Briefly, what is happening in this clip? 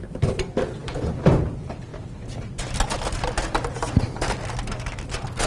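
Aluminium foil crinkling as it is pulled back off a baking tray, with scattered light clicks and clatter.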